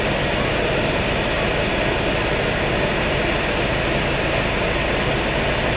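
Steady rushing hum inside a parked car's cabin, from the air-conditioning blower with the engine running, holding level without change.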